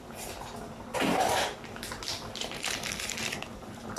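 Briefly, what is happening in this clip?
Dishes, pots and utensils clattering as they are handled at a kitchen counter: a string of separate knocks and clinks, some ringing briefly.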